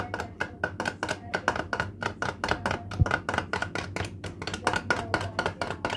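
Metal spoon rapidly beating an instant coffee mixture in a bowl, clicking against the bowl about six times a second, to whip the coffee into a foam.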